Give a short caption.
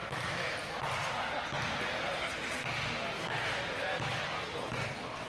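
Indistinct talk from players and coaches in team huddles, echoing in a large gym, with a basketball bouncing on the hardwood floor now and then.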